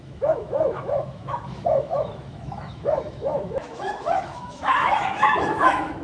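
A dog barking in quick runs of short barks, getting louder and more continuous about four and a half seconds in.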